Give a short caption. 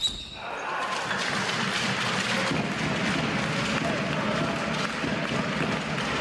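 Table tennis rally in a large hall: the ball clicks off the bats and the table, with a few high shoe squeaks.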